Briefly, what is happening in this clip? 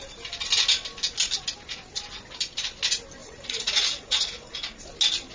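Steel shelf-rack frame being fitted together by hand: many irregular light clicks, taps and scrapes of metal parts as the top crossbar is worked onto an upright post.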